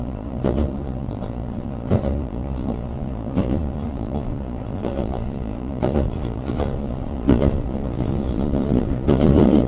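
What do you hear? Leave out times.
JR Kyushu 787-series electric limited express running at speed, heard inside the passenger car.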